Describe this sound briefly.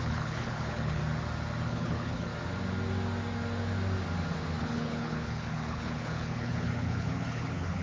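Wind buffeting the microphone outdoors: a continuous low rumble that swells and eases.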